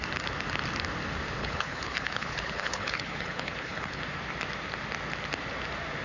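Heavy rain falling, with muddy floodwater running: a steady wash of noise sprinkled with many small drop ticks.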